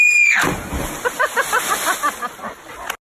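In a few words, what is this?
scream and splash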